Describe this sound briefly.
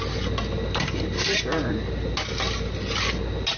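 Metal slotted turner stirring a thick cream sauce in a stainless steel pan, scraping and rubbing against the pan with several sharp clinks.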